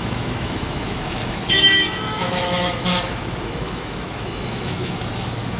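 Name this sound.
traffic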